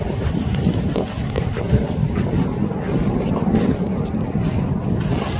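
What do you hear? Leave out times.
Wind buffeting the microphone outdoors: a steady low rumble.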